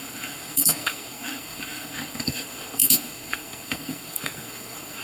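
Computer mouse clicked in two quick double clicks, about two seconds apart, each a pair of sharp clicks. Between them there are only a few faint ticks against near silence.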